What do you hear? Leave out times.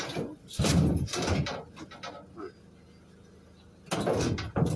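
Scrap, including a bicycle, being shoved and shifted around inside the metal load bay of a van: irregular bursts of clattering and knocking, with short pauses between them.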